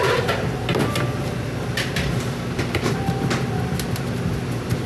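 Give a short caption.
Spoon scraping and clinking against a glass bowl and metal mousse rings as buttery cookie crumbs are scooped and pressed into the rings on a metal tray.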